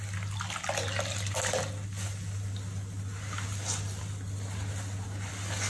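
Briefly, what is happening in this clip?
Wet sponges being squeezed and pressed in a sink of soapy water and washing-powder foam, squelching and sloshing.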